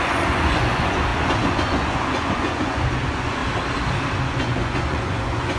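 Electric multiple-unit passenger train running through, a steady rumble of wheels on the rails.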